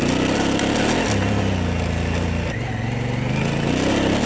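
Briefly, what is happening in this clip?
Honda Africa Twin CRF1000's parallel-twin engine under way, its pitch rising and falling again and again as the rider opens and closes the throttle.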